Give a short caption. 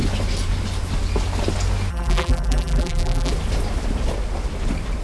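A vehicle driving slowly over a rough gravel road: a steady low engine drone with scattered clicks and knocks from the stones under the tyres.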